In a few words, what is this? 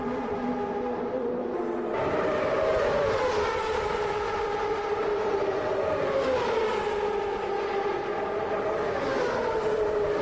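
race car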